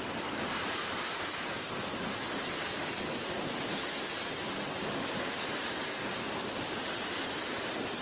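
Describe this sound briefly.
A CSX freight train's cars rolling past at a steady level, their wheels clicking over the rail joints.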